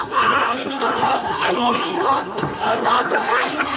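A group of people talking at once: several voices chattering and overlapping, with no single speaker clear.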